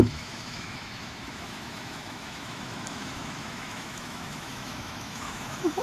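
Heavy rain falling steadily in a thunderstorm, with one sharp knock just after the start.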